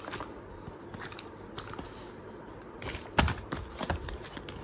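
Small cardboard product boxes and accessories being handled and set down: scattered light clicks and taps, with a cluster of louder knocks about three seconds in.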